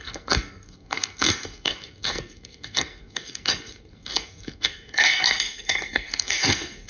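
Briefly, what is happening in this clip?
Modeling clay and its plastic containers handled close to the microphone: irregular crackly crinkling and tearing sounds in short bursts.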